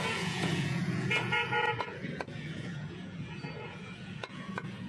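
A vehicle horn honks in short repeated beeps in the first two seconds, over a steady low traffic hum. The sound then drops quieter, with a few sharp knocks about a second apart.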